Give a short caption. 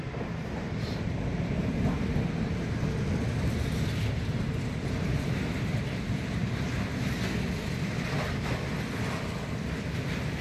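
Freight train of tank wagons passing close by.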